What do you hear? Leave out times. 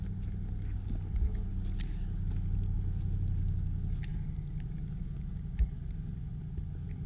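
The Ram 1500 Rebel's 5.7-litre HEMI V8 runs at low, steady revs as the truck crawls along the trail, with a few faint ticks over it.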